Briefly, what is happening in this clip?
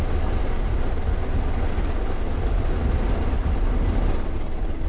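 A 2017 BMW M240i's turbocharged inline-six accelerating hard.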